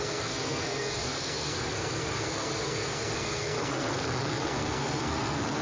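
A pack of motocross bikes revving together at the start gate, then launching off the line near the end.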